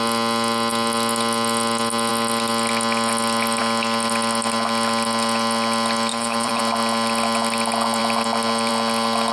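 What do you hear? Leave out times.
A few sharp clicks.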